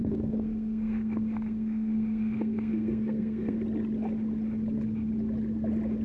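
The motorized banca's engine running with a steady, even hum, under light clicks from a spinning reel being wound in by hand.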